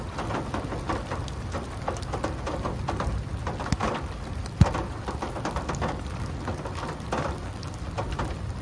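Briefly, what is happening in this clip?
Steady rain falling.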